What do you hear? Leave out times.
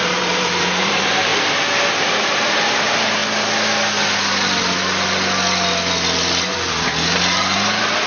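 UAZ off-roader's engine running steadily.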